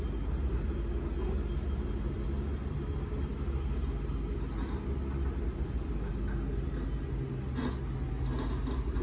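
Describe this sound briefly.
Steady low rumble of a moving WMATA Metrorail train heard from inside the car: wheels on rails and running gear at speed.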